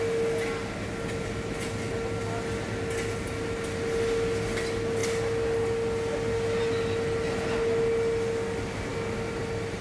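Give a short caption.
Steel melt shop machinery running during an induction furnace tap: a loud, steady hum with one strong high tone over a dense rumble.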